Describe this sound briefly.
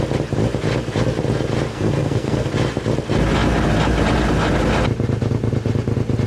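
Rally car engines, a Peugeot 207 rally car among them, revved hard, the pitch climbing and dropping over and over through gear changes.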